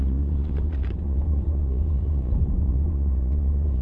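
Fishing boat's engine running steadily with a low rumble, with a few faint clicks of handling about a second in.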